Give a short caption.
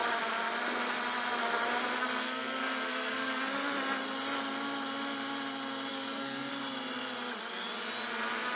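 MJX Bugs 2W quadcopter's brushless motors and propellers buzzing in flight, heard from a camera mounted on the drone.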